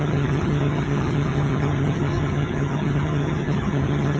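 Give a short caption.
Steady low machine hum made of several fixed tones, unchanging throughout.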